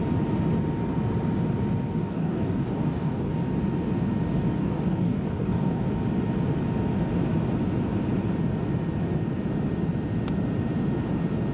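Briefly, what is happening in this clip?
Loud, steady cabin noise of an MD-88 airliner on approach with its flaps extended: the drone of its rear-mounted Pratt & Whitney JT8D turbofans mixed with airflow rush.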